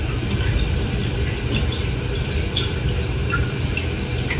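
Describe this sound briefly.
Aquarium water bubbling, faint: scattered small drips and plinks of air bubbles over a steady low hum.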